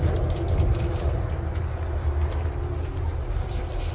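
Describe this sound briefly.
Outdoor field ambience: a steady low rumble.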